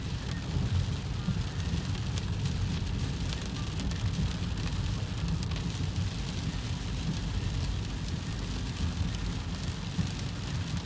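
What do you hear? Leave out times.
Heavy rain hissing on pavement.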